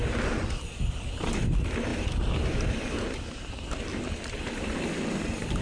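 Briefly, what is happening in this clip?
Mountain bike ridden fast down a dirt and gravel trail: a steady rush of tyres rolling and crunching over dirt, with the bike rattling and clicking over bumps and wind buffeting the camera microphone.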